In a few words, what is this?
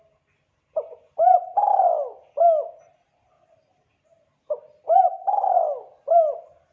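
dove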